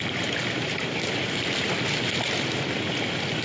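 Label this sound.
water buffalo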